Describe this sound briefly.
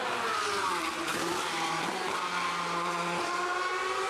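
2013 Formula 1 cars' 2.4-litre naturally aspirated V8 engines screaming at high revs as they run past.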